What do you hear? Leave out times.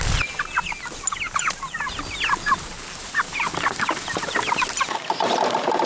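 A flock of seven-week-old meat chickens calling with many short, high, falling peeps and clucks.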